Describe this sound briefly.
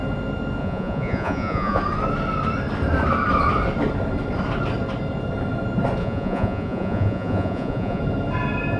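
Street tram running on its rails, heard from inside the driver's cab.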